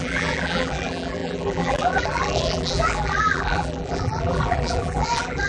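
Children's voices and chatter from a crowd of passengers in a train car, over a steady low rumble.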